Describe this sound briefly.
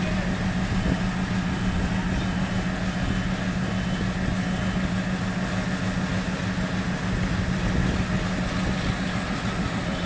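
Diesel locomotive engine running with a steady low hum as the engine moves slowly along the station track.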